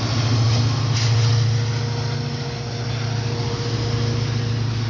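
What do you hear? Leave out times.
Freight train of covered wagons rolling past behind a WDG-4D diesel locomotive.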